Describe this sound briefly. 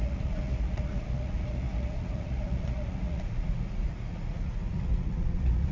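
Steady low rumble of a vehicle's engine and tyres on a dirt forest track, heard from the moving vehicle.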